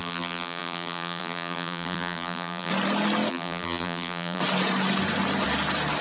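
Beaten egg sizzling steadily on a hot flat-top griddle as more is ladled onto it, over a steady low hum.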